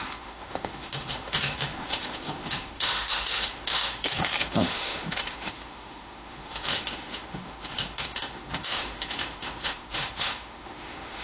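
Irregular sharp metal clicks and taps, in short clusters, as nuts are tightened by hand tool onto the terminal block studs of an electric range, fastening the ring terminals of a three-wire power cord.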